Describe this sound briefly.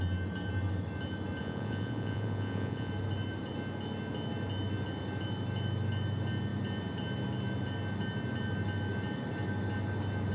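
GP40-2 diesel locomotive, with its 16-cylinder turbocharged EMD engine, running as it passes with its freight train.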